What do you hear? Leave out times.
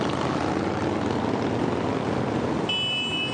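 A procession of loud V-twin cruiser motorcycles, mostly Harley-Davidsons, riding past one after another, their engine notes rising as they pull away.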